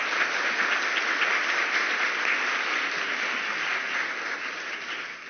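Audience applauding, a steady spread of many hands clapping that fades away near the end.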